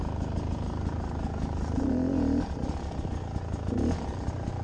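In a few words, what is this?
dirt bike engine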